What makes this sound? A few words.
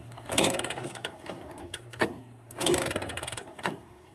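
motorcycle kick-start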